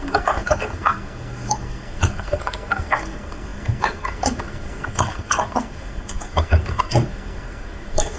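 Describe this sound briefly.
Typing on a computer keyboard: irregular keystrokes in quick runs with short pauses between them.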